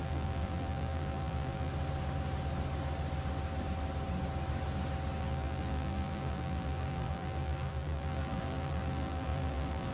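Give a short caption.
Motorboat engine running steadily at towing speed, a constant drone under the rush of the wake and wind.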